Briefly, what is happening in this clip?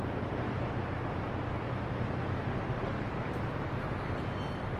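Steady low engine drone of a departing cruise ship and her escort tug, a constant hum under an even wash of noise.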